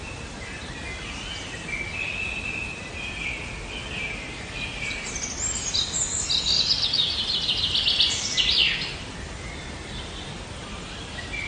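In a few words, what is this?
bird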